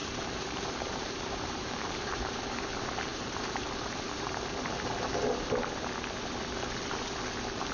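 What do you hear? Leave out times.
Galbitang (beef short-rib soup) boiling vigorously in a small pot on a gas burner, a steady dense bubbling with a few light clicks.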